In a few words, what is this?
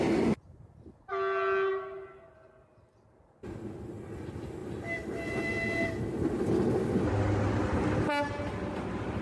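train horn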